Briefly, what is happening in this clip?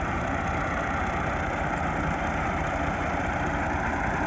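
Tractor diesel engines running steadily under load, pulling a heavily loaded sugarcane trailer, the engine note drifting slowly up and down in pitch.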